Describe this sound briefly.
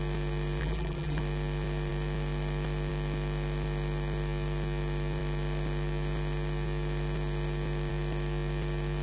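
Loud, steady electrical hum with many evenly spaced overtones over a hiss, with occasional faint crackles: interference on a nest camera's microphone feed.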